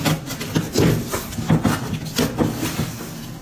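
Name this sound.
knocks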